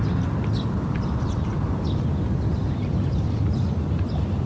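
Birds chirping in short, high calls every half second or so over a low, steady rumble.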